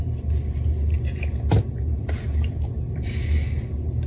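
Small mouth clicks and lip smacks from a man recovering from very spicy food, with a sharper click about two seconds in and a short breathy hiss a little past three seconds, over a low steady hum.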